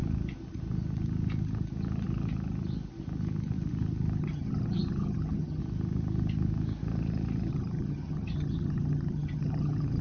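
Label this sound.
cat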